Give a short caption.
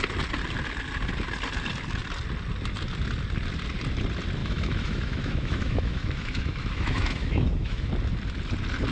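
Wind rushing and buffeting over the microphone as a mountain bike rides a downhill trail at speed, with the tyres and bike rattling over the dirt and a few sharp knocks spread through.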